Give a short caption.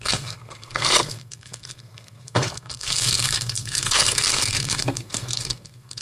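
Trading card packaging being torn open and crinkled. Scattered short rips and rustles come first.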